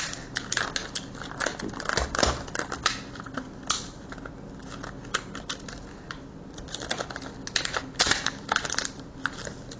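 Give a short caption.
Stiff plastic of an LOL Surprise toy capsule and its wrapping crackling and clicking irregularly as it is handled and pried open by hand.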